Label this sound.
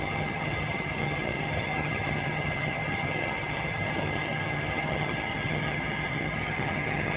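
concrete saw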